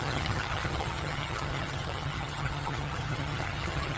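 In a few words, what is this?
rushing noise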